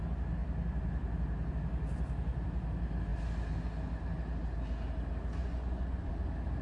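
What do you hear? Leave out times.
CSX diesel-electric locomotive approaching at low speed, its engine a steady low rumble that slowly grows louder.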